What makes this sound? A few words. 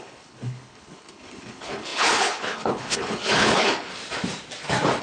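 spatula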